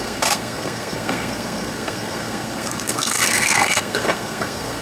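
Water trickling into a small plastic water dish for about a second, about three seconds in, after a short click near the start.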